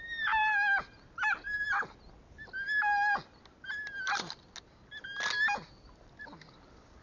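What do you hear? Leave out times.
Jagdterrier yelping in a series of short, high-pitched calls with pauses between them while swimming after a wounded duck, the excited cries of a hunting dog on a chase.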